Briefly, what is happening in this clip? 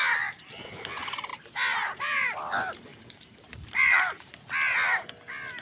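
A flock of house crows cawing, many harsh calls overlapping in quick clusters, some louder and nearer than others.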